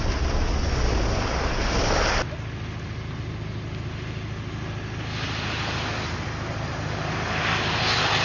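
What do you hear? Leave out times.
Small hatchback car sliding on packed snow, its engine revving and its tyres churning the snow, mixed with wind buffeting the microphone.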